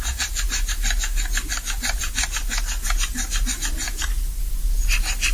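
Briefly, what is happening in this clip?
An alcohol wipe rubbed quickly back and forth over the plastic keycaps of an HHKB Professional 2 keyboard, giving a fast, scratchy rubbing.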